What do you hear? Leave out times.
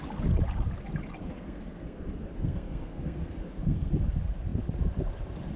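Sea water lapping among shoreline rocks.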